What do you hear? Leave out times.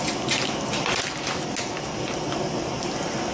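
A wooden spoon stirring thick chicken and sausage gumbo with sliced okra in a metal pot: a steady wet sloshing of the liquid, with a few light knocks.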